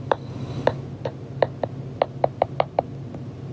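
Stylus tip tapping on a tablet's glass screen while handwriting a word: about ten short, sharp clicks at an uneven pace, coming quicker in the second half.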